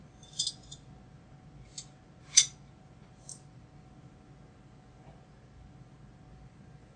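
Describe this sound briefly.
An adjustable wrench clinking against a bolt as the bolt is loosened. Scattered light metallic clicks come at uneven intervals.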